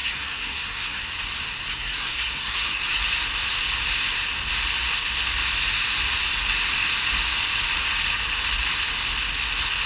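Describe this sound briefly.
ATV engine running while riding along a gravel track, with wind buffeting the camera's microphone and tyre noise from the loose gravel.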